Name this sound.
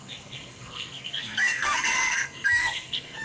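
chicken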